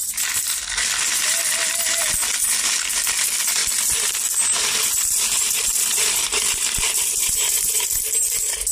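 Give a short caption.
Coins pouring and being shaken out of a cut-open plastic piggy bank, clinking onto a growing pile of coins in a dense, continuous rattle.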